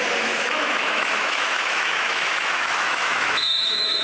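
Spectators applauding in a sports hall. About three and a half seconds in the applause stops and a referee's whistle gives one long, steady high blast, the signal for the next serve.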